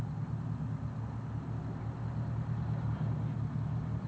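Fishing boat's engine running with a steady low rumble.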